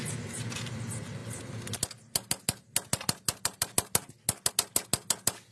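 A steady low rumble that cuts off about one and a half seconds in, followed by a rapid run of sharp clicks, about six a second, which stops shortly before the end.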